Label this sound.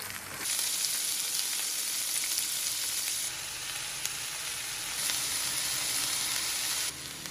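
frying pan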